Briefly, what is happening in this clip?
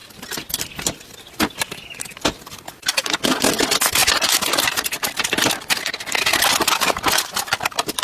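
Thin aluminium drink-can sheet being snipped with scissors and bent and pressed by hand: irregular crinkling and crackling with many small clicks.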